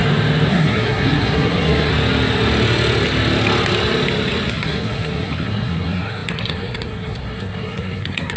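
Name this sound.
engine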